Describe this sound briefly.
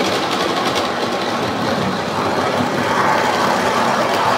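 Model Class 20 diesel locomotive running on the layout's track, towing flask wagons.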